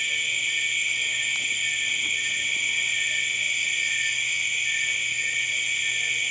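Steady high-pitched background chirring, with a faint short pulse repeating about twice a second.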